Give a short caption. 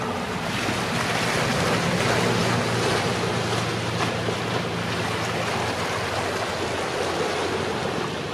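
Motor cruiser's engine running steadily as the boat passes close by.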